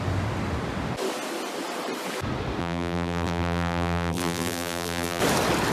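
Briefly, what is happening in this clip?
Ocean surf washing on a sandy beach, a steady rush.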